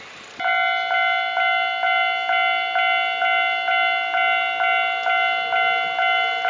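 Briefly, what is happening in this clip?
Japanese level-crossing warning bell clanging as a Hankyu electric train runs past over the crossing on a sharp curve, with a steady high squeal from its wheels.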